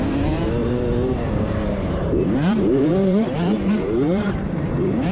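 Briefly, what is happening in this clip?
A 65cc two-stroke motocross bike racing, heard from on board: the engine's pitch climbs sharply and drops again and again as the rider accelerates and shifts.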